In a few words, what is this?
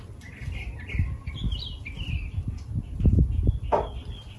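bird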